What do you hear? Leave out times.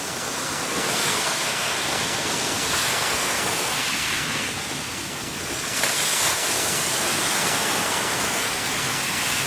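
Ocean surf breaking and washing up a coarse sandy shore: a continuous rush of water that eases and swells again several times as waves come in and draw back.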